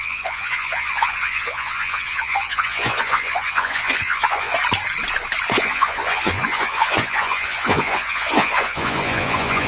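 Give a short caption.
Dense night chorus of frogs croaking, over a steady high, fast-pulsing trill.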